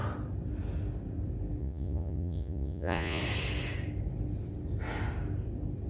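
A woman's heavy, forceful breaths as she works through an abdominal leg-raise exercise: a few sharp exhalations, the longest and loudest about halfway, from exertion.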